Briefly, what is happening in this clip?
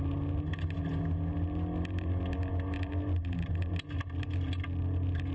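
Car engine heard from inside the cabin while driving on a gravel track: a steady low drone, with the revs climbing and dropping back several times through gear changes. Gravel crunches and rattles under the tyres and bodywork throughout.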